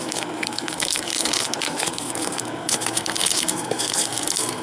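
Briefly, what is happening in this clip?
Foil trading-card booster pack wrapper being torn open and crinkled by hand: an irregular run of crackling and tearing.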